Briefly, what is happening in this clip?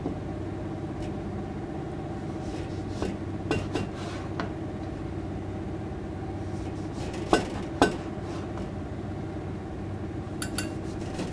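Kitchen prep: scattered clinks and knocks of stainless steel cups and a kitchen knife on a plastic cutting board while a navel orange is sliced into rounds, over a steady low hum.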